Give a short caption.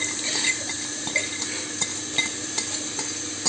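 Chopped onions dropping into a pan of garlic frying in olive oil, giving a faint sizzle with scattered light taps as pieces are scraped off a china plate.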